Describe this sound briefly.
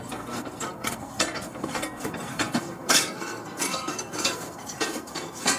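Ash being cleared from a steam traction engine's firebox: rapid, loud metallic scraping and clinking of a tool on the grate's firebars.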